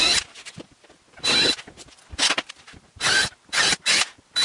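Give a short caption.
Cordless 20V drill driving screws into a plywood cabinet top: a long run of short bursts of motor whine, one after another, with short pauses between screws.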